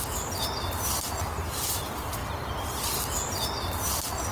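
Woodland birds singing in the background, a scatter of short high chirps and whistled notes, over a steady low rumble.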